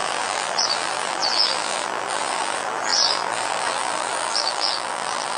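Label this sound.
sheet metal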